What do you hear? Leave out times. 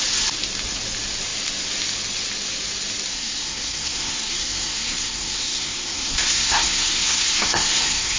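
Sliced ivy gourd frying in oil in a non-stick pan.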